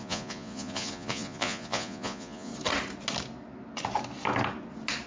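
Tarot deck being shuffled by hand: a quick, irregular run of crisp card clicks and flicks that thins out after about three and a half seconds, followed by a few sharper snaps of single cards.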